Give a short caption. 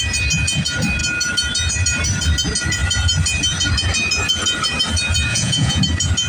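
CP freight train's covered hopper cars rolling past: a steady low rumble of wheels on rail, with high-pitched steady tones that come and go over it.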